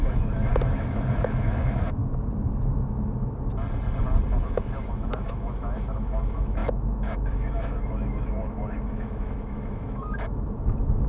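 Road noise inside a moving car: a steady low rumble of engine and tyres, with several short sharp clicks or knocks scattered through it.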